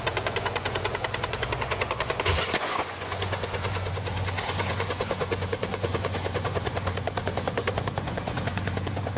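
Small two-bladed helicopter flying low and close: rapid, even rotor blade chop over a steady engine hum, with a short sharp noise about two and a half seconds in.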